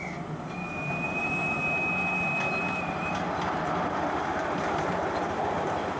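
Miniature 7.25 inch-gauge Bagnall 0-4-0 saddle-tank steam locomotive running along the track with two hopper wagons. The wheels rumble and clatter on the rails, growing louder over the first two seconds as it comes close. A thin, high, steady tone sounds from about a second in to about three and a half seconds in.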